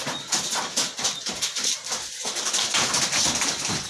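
Backyard chickens calling, with scattered knocks and rustling close by.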